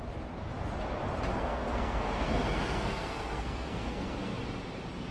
berlin: wildenbruchstraße - the city, the country & me: in front of spanish restaurant
in front of spanish restaurant "maria mulata"
World Listening Day, WLD
the city, the country & me: july 18, 2010